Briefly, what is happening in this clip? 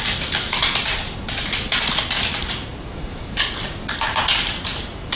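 Typing on a computer keyboard: quick runs of keystrokes broken by short pauses, a few times over.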